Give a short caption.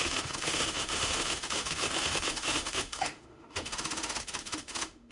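1980 IBM Selectric III electric typewriter typing quickly, its typeball striking cardstock in a dense run of sharp clacks, broken by short pauses several times.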